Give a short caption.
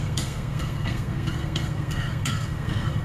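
A metal spoon stirring hot cocoa in a ceramic mug, clinking against the inside at irregular intervals, a dozen or so times, over a low steady hum.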